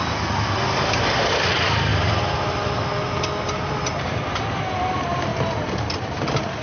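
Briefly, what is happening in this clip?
Ride in a covered electric bike: a steady low rumble of the tyres and body, with a faint whine from its electric motor that drifts slowly in pitch.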